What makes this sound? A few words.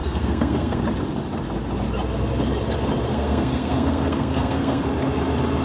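heavy machinery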